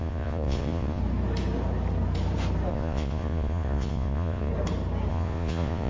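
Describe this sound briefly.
Indistinct voices of people talking in the background over a steady low hum, with a faint regular ticking throughout.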